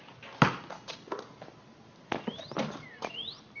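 A basketball thumping against hard surfaces several times, the loudest hit about half a second in. Birds chirp briefly in the background.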